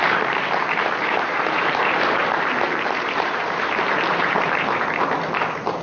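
Audience applauding: a dense patter of many hands clapping, thinning out near the end.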